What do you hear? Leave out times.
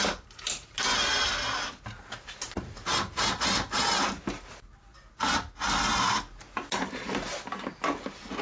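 Scattered clicks, taps and metal clatter of a sheet-steel power-supply case and wiring being handled and closed up with pliers.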